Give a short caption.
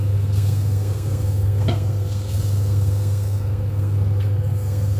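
Dishes and utensils clinking and knocking at the counter, a handful of separate strokes, over a steady low hum.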